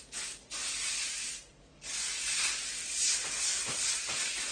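Aerosol hairspray can spraying in hissing bursts: a short puff, a spray of about a second, then a longer steady spray of about three seconds.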